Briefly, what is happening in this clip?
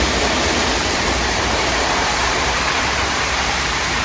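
Istobal M'Start rollover car wash running its brush wash: spinning wash brushes and spraying water make a steady rush over the car.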